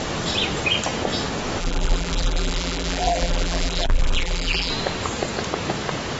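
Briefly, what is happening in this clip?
Birds chirping faintly.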